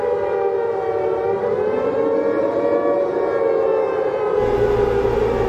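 Civil defense siren sounding one long, steady tone that sags slightly in pitch and recovers. A low hum comes in about four and a half seconds in.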